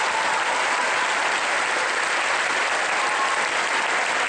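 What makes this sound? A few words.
audience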